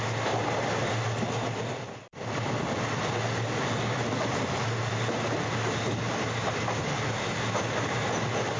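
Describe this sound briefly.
Passenger train running along the track: a steady rumble of wheels on rail with a constant low hum.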